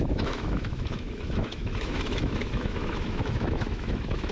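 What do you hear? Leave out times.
Mountain bike descending a rough dirt trail at speed: steady wind buffeting on the microphone over the rumble of tyres on dirt and the rattle of the bike's chain and suspension, with frequent small knocks over bumps.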